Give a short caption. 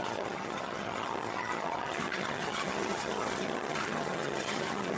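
Busy commercial kitchen din: a steady rushing noise with background voices, and a few sharp clinks of steel bowls and utensils.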